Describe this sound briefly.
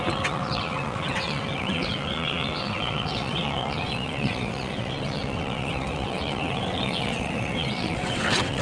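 Many birds calling at once, a dense chatter of short chirps that runs on without a break, over a faint steady hum.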